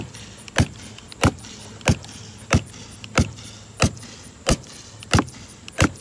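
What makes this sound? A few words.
sledgehammer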